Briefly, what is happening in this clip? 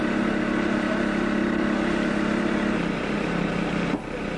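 Small engine of a hydraulic rescue-tool power unit running steadily at one pitch.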